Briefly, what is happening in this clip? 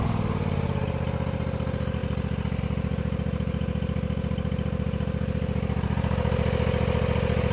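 John Deere GT245 lawn tractor's 22-horsepower Kawasaki V-twin running steadily on its repaired ignition module.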